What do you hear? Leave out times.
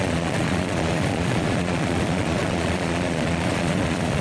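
Steady rushing of whitewater river rapids, an even wash of water noise with no breaks or changes.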